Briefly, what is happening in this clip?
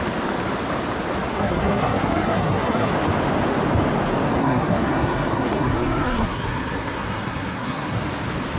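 Rocky mountain stream rushing over boulders, a steady dense wash of water.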